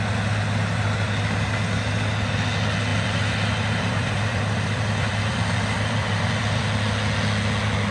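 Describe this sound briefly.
Combine harvester running steadily while picking corn: a constant heavy diesel drone with a thin steady whine above it.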